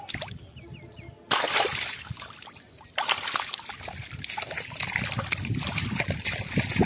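Shallow muddy water splashing and sloshing as a fish thrashes through it and hands grab at it. The splashing starts suddenly about one and a half seconds in, eases briefly near the middle, then goes on.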